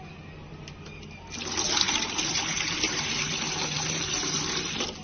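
Water poured in a steady stream into a stainless steel bowl of salt, making a salt-water solution. The pouring starts about one and a half seconds in and stops sharply near the end.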